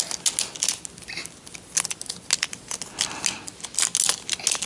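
Irregular small clicks and snaps of Beyblade Burst spinning-top parts being handled and fitted together by hand.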